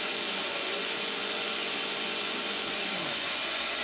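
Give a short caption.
Upright vacuum cleaner running over carpet, a steady loud hum and rush of air.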